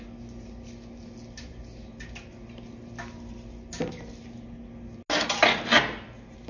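Scattered small clicks and rattles of crumbly calcium and sediment scale from the bottom of a water heater tank being handled in a gloved hand. A louder rattling scrape comes about five seconds in.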